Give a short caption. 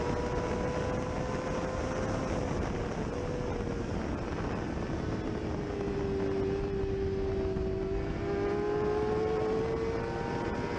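600cc race motorcycle engine at high revs, heard from on board the bike.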